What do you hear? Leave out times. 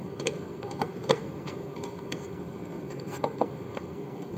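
Scattered small clicks and taps of wires being pushed into a plastic key card switch's screw terminals and a small screwdriver working a terminal screw.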